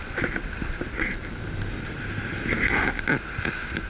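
Skis gliding over freshly groomed powder snow: a steady swishing hiss broken by a few sharp clicks, the clearest about a second in and around three seconds in.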